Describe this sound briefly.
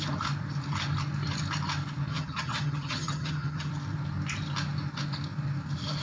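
A person chewing crunchy papaya salad and raw vegetables close to the microphone: irregular crunches and wet mouth clicks, over a steady low hum.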